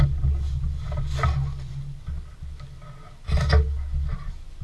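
Hands handling a cycling bib short and its wrapping: rustling and crinkling, loudest three times (near the start, about one and a half seconds in, and about three and a half seconds in), over a low rumble of handling noise close to the microphone.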